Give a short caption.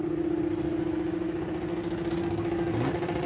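Drift cars spinning donuts, their engines held high in the revs with tyres spinning in smoke.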